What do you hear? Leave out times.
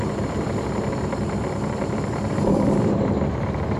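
Caterpillar C13 ACERT diesel engine of a NABI transit bus, heard on board with its engine fans off. It runs steadily.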